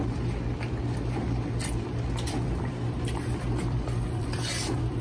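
A spoon stirring and scraping thick, steaming split-pea rice in a large aluminium pot, with soft squishing and a few brief scrapes over a steady low hum.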